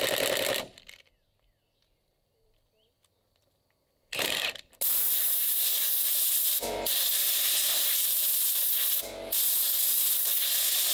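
A cordless impact driver hammering on the engine's crankcase-cover bolts for about a second, then stopping. After a pause comes a long, steady hiss, broken twice, and a mallet starts knocking on the cast crankcase cover near the end.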